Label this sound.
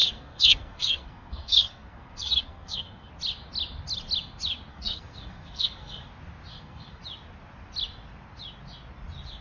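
bird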